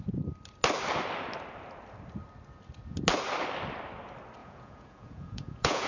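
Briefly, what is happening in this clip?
Grand Power X-Caliber rotating-barrel pistol firing nine shots, each with a ringing tail.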